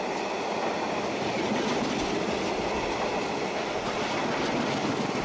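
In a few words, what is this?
freight train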